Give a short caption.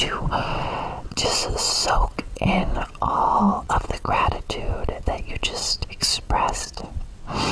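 Close-miked, unintelligible ASMR whispering in short broken phrases.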